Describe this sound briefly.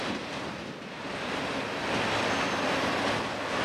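Freight train of tank cars rolling past on the rails: a steady rush of steel wheels on track that swells and eases as each car's trucks go by.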